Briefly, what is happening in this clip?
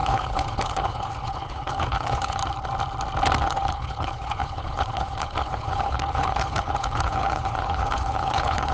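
Rough ride down a rocky dirt trail, heard from a mounted camera: a constant rumble with rattling knocks from the bumps, over a steady high whine.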